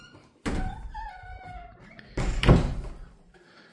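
Bifold closet doors being pulled shut: a thud about two-thirds of a second in, a squeak as they move, then a louder thud around two and a half seconds in.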